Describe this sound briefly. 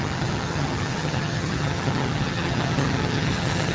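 Outdoor ambience.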